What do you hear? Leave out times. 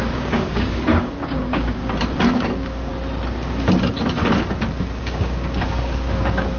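Volvo 140 excavator's diesel engine running steadily under work, with a constant whine, and frequent knocks, clanks and clatter as the machine works.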